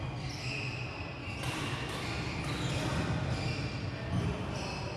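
Sports shoes squeaking in short bursts on a wooden badminton court floor, many times over, against the steady hum and murmur of a large hall.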